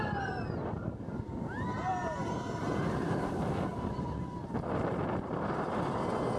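Seven Dwarfs Mine Train roller coaster heard from a rider's seat: wind rushing over the microphone and the train running along the track, with riders whooping and screaming, one voice holding a long note for a couple of seconds.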